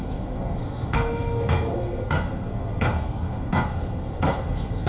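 A tennis ball bounced up off a wooden bat again and again: seven sharp knocks, about one every two-thirds of a second, starting about a second in.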